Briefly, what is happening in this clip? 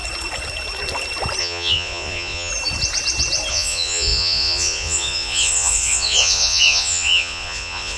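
Outdoor ambience of insects droning in a steady high-pitched whine.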